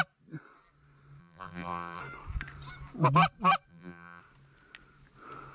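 Canada geese honking: a loud short honk at the start, a cluster of calls about two seconds in, a loud pair of honks a little past three seconds, and fainter honking near the end.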